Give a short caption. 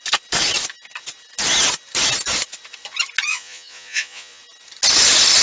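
Scattered knocks and clatter of cedar log pieces being handled.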